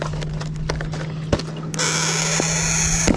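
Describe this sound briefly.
Cardboard and plastic wiper-blade packaging crinkling and crackling as it is handled and opened, with many small clicks and rustles.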